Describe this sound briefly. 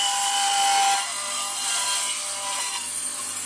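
Small CNC milling machine, its spindle driven by a DMM DYN4 AC servo motor, milling aluminum with an end mill.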